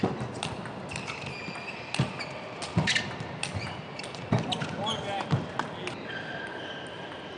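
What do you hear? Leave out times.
Table tennis rallies: the celluloid ball clicks off the rackets and the table in quick runs of hits, in three bursts of play.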